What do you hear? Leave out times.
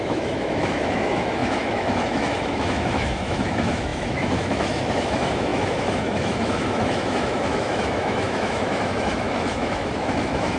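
Freight train hauled by an electric locomotive passing close by.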